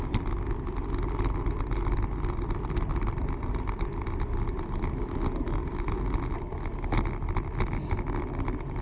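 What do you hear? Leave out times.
Steady rushing noise of a bicycle ridden at speed: wind on the microphone and tyres rolling on pavement.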